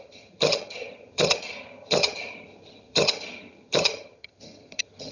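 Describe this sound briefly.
Airsoft gun firing single shots.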